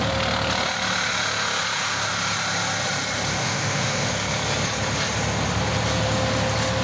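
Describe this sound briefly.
Bandit towable wood chipper running steadily and loudly while a small tree and its leafy branches are fed in and chipped.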